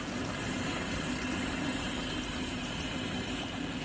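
Potato naan deep-frying in hot ghee in a karahi: a steady sizzling, with a low steady hum underneath.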